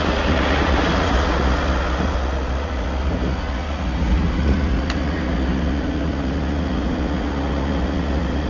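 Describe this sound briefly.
Vehicle driving along a road, heard from inside the cab: a steady engine and road rumble.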